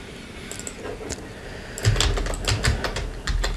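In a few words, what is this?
keyboard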